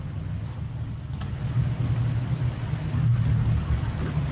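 Low steady hum of background noise picked up by an open conferencing microphone, with a faint click about one and a half seconds in.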